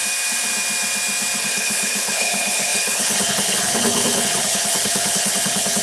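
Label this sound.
power drill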